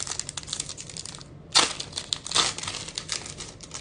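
Foil wrapper of a Bowman Platinum baseball card pack crinkling and tearing as it is pulled open by hand, a dense run of crackles with louder bursts at the start and twice around the middle.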